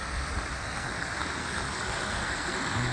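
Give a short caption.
Fountain water splashing into a stone basin.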